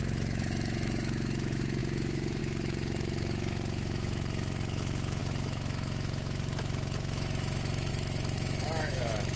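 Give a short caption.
A small gasoline engine driving a water pump runs steadily at a constant speed, with water rushing and splashing through the highbanker sluice that the pump feeds.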